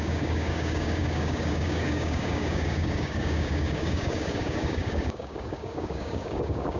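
Steady low vehicle engine drone with road noise, heard from a car travelling close behind a wheel loader. About five seconds in it cuts off abruptly to quieter wind and road noise.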